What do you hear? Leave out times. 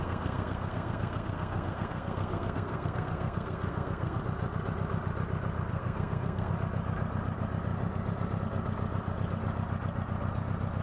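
1975 Honda Gold Wing GL1000's flat-four engine idling steadily.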